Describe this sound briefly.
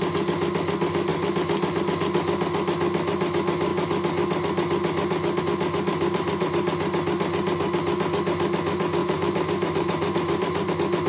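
CNY E900 computerized embroidery machine stitching steadily: a rapid, even needle rhythm over a constant motor hum as the hoop moves the design under the needle during a test run.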